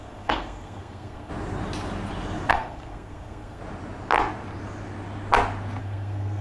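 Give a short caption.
Silicone pop it fidget toy, its bubbles pressed in one by one, each giving a sharp pop. Several quick, uneven pops come first.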